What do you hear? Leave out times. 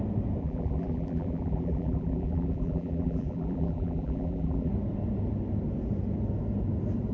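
Hokuriku Shinkansen train running at a steady pace, heard inside the passenger cabin: an even low rumble with a faint hum, no distinct events.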